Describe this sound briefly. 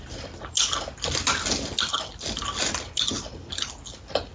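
Chewing of loaded nachos.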